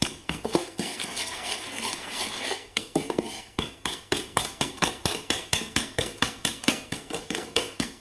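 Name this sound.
spoon stirring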